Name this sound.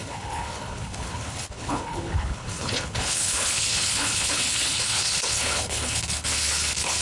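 frying food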